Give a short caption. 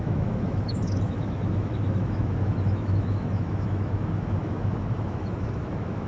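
Outdoor ambience: a steady low rumble with a few faint, high bird chirps.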